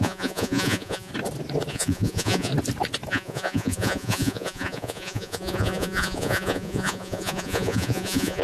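Close-miked eating sounds: wet chewing, lip smacks and mouth clicks from a mouthful of curry rice eaten by hand, with fingers scraping rice across the tray.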